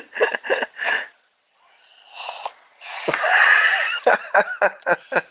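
A young child's breathy, wheezy mouth and breath sounds: a quick run of short breaths, a pause, a longer breathy stretch, then another quick run of short breaths near the end.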